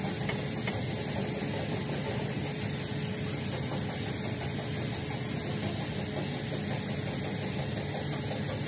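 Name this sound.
machinery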